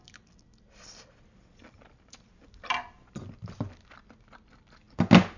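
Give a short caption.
Chewing of creamy shrimp penne pasta.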